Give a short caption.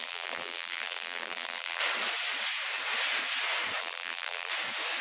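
Sandpaper on a handheld sanding block rasping over dried drywall joint compound in quick, even back-and-forth strokes, smoothing ridges and knife marks from a patched crack.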